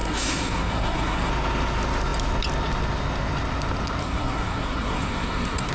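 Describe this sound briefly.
Chainsaw run at high throttle, its pitch dipping and recovering again and again as the chain bogs in the wood during a cut.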